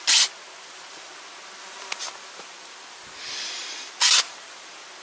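A shovel cutting into sandy soil twice, about four seconds apart: two short gritty scrapes, the second louder.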